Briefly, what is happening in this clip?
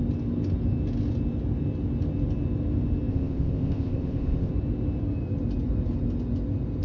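Airbus A319-115's CFM56 jet engines and airflow heard from inside the cabin during the climb after takeoff: a loud, steady roar with a low hum and a faint high whine.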